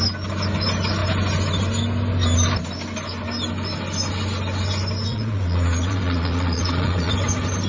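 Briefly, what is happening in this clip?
Diesel engine of a Komatsu D51PX crawler bulldozer running steadily under load as a low drone.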